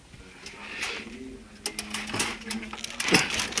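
Handling noise of a phone camera being moved about: a run of clicks, knocks and rubbing that starts about two seconds in and grows louder toward the end. A person says a low "mm-hmm" at the very end.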